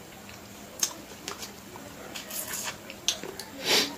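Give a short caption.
Mouth sounds of a man eating chicken curry and rice by hand: chewing and lip-smacking, made up of many short, irregular wet clicks and smacks.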